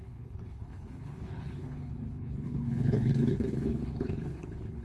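Engine and road noise of a manual Daihatsu car rolling slowly in second gear, heard inside the cabin; the engine note swells louder for about a second near the middle, then settles back.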